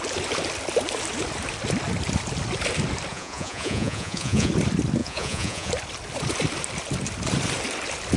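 Wind blowing over open lake water and buffeting the microphone in irregular gusts.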